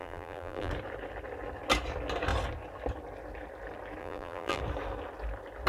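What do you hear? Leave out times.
Metal slotted spatula scraping and clinking against a stainless steel pan as chicken pieces in thick sauce are stirred and turned over, in irregular knocks and scrapes.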